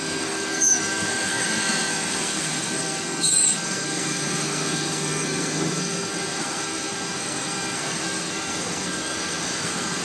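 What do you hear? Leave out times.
A young otter gives a few short, high squeaks that drop in pitch.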